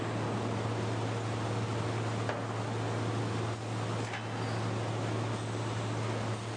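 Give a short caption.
Woodworking machinery running steadily: a constant low hum under a broad hiss.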